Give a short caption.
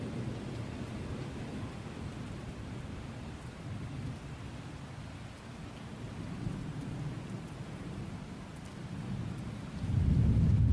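Steady rain falling through a thunderstorm, with low rolls of thunder that swell and fade several times.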